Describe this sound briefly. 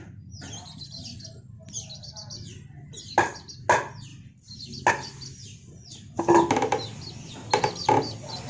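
Cleaver chopping through a fish on a wooden block.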